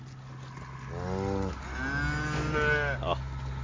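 Beef cow mooing twice to call her newborn calf, a short moo and then a longer one. It is the anxious calling of a nervous mother who senses her calf is threatened.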